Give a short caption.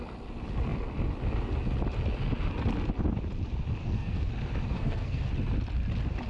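Wind rushing over the microphone and the tyres of a Scott Ransom 900 Tuned mountain bike rolling over dirt singletrack on a descent.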